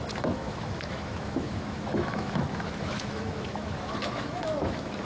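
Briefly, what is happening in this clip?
Small plastic kayak being paddled: the paddle blades dip and splash in shallow water, with irregular sharp splashes and drips over a steady water-and-wind noise on the microphone.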